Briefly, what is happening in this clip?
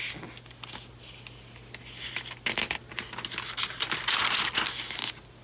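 Thin pages of a study Bible being turned and leafed through: irregular soft paper swishes, with a few sharper, louder page flicks.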